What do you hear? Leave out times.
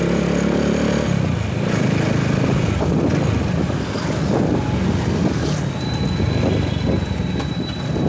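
Rusi 200 motorcycle engine running under way, its pitch rising and falling as the bike speeds up and slows in traffic, with wind and road noise.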